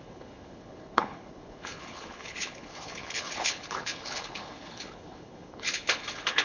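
A sharp knock about half a second in, then irregular clicking and light rattling from a vintage Schwinn Collegiate five-speed bicycle as it is wheeled along and stood up, with a dense run of clicks near the end.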